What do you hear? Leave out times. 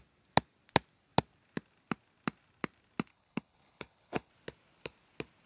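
A wooden club knocking a forked wooden stake into the ground.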